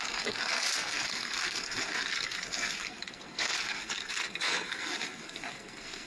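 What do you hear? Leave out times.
Broken concrete, tile and plastic sheeting being pulled by hand from an opened tomb niche.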